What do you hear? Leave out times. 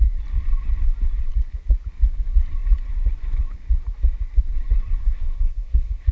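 Wind buffeting the microphone of a body-worn camera aboard an outrigger boat at sea: a loud, fluttering low rumble, with a faint higher hum underneath.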